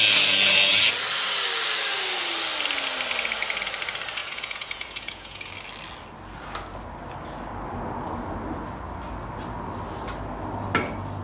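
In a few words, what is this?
angle grinder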